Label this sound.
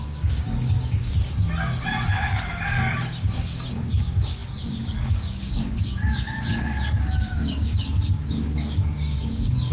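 rooster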